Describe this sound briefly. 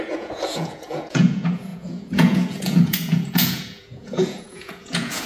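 Irregular metallic clicks and knocks of a socket ratchet and bolts being worked on an engine's bell housing.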